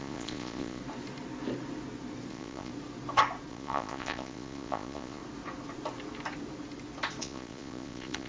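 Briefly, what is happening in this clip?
A kitten biting and chewing the flesh of a watermelon wedge: scattered short, wet, squishy bites.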